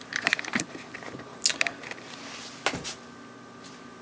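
Handling noise from a handheld camera being picked up and turned around: scattered clicks, knocks and brief rustles.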